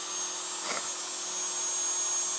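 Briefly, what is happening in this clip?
Hobby CNC router's spindle running with a steady high whine while the machine works through its cutting program.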